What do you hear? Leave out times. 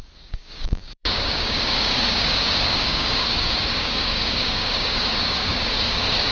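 Steady rushing of small waves washing against a rocky shoreline, mixed with some wind.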